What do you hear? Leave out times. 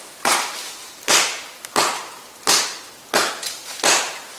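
Steady chopping into wood with a hand-held blade.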